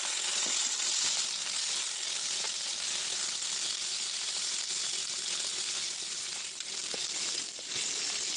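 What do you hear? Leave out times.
Bacon sizzling in fat in an electric skillet, a steady crackling hiss.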